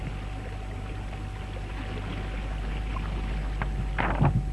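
Water washing past the hulls of a small sailing catamaran under way, a steady hiss, with a brief louder sound about four seconds in.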